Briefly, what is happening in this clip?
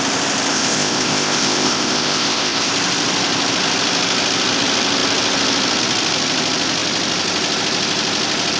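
Tajima multi-needle embroidery machine running at full speed, its needle head stitching steadily.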